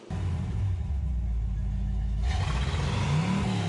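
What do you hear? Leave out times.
A car engine revving up and down again and again, in sections that cut abruptly from one to the next.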